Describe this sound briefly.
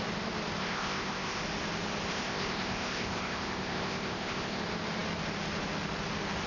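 DJI Phantom 2 quadcopter's brushless motors and propellers buzzing loud and close in a steady hum, with a rush of air.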